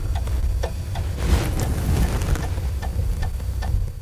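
E-mu SP-1200's built-in floppy disk drive reading a disk as it loads sequences and sounds: a steady whirring rumble with a run of irregular ticks from the drive mechanism.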